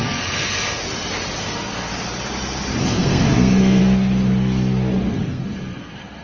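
Forklift engine revving up about three seconds in and running hard for about two seconds while carrying a strapped stack of concrete blocks, then fading away near the end.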